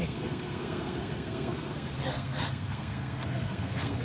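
Steady low rumble of a running motor vehicle engine, with faint distant voices over it.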